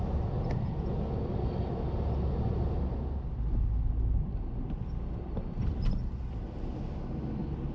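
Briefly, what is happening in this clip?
Cabin noise inside a moving car: a steady low rumble of tyres and engine at road speed.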